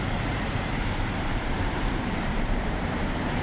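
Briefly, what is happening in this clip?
Loud, steady rushing roar of a large waterfall pouring down a rock gorge.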